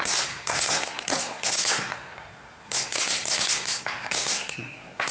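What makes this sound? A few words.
firework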